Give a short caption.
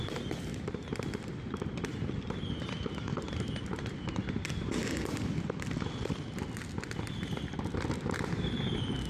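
Many fireworks and firecrackers going off at once, a constant dense barrage of overlapping bangs and crackles.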